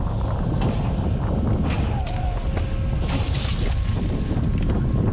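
Strong wind buffeting the microphone with a heavy rumble, over which a handful of sharp clacks and knocks sound from the chairlift and gear.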